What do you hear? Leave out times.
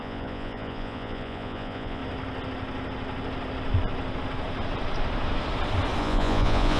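Diesel engine of a loaded tractor-trailer tanker truck pulling away.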